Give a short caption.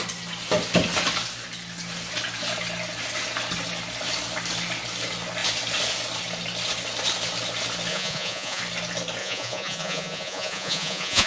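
Water running steadily from a kitchen faucet into a stainless steel sink. A few sudden splashes and knocks come as a plastic bag is handled in the basin.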